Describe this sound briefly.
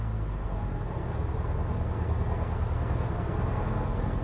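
Piper PA-28-161 Warrior's four-cylinder Lycoming engine and propeller running at low taxi power, heard inside the cabin, the engine note shifting a little in pitch with the throttle.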